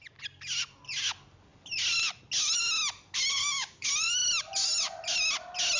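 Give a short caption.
Juvenile long-tailed shrike (cendet) giving its begging call ('loloan').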